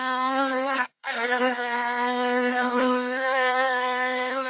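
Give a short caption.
Honeybee buzzing: a steady, slightly wavering hum, broken by several short, abrupt gaps.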